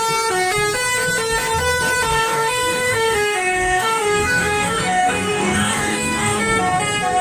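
Multi-tone 'telolet' bus horn playing a quick tune of changing notes.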